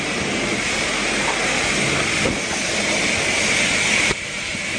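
High-pressure car-wash wand spraying water: a steady hiss with a high whine running through it, dipping slightly in level about four seconds in.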